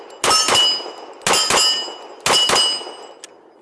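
A .40 caliber Bul Armory Radical 2011 competition pistol fires three rapid double taps, about one pair a second, with a metallic ring trailing each pair.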